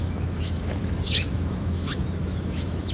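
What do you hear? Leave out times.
Birds giving short, sharp, high chirps, each dropping in pitch, scattered irregularly and often, over a steady low hum.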